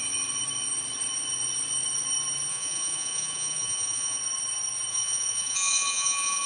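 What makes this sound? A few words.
altar bell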